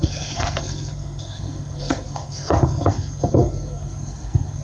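Tarot cards being handled and laid on a cloth-covered table: a few sharp card clicks and taps, the loudest about three and a half seconds in.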